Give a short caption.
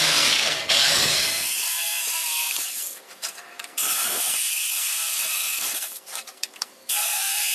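Electric drill with a step drill bit cutting through sheet metal, enlarging pilot holes.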